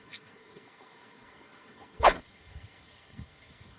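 Steady rush of a fast mountain river, with one short, sharp, loud sound a little after two seconds in and a faint click near the start.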